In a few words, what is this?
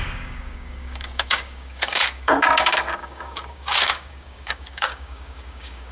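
rifle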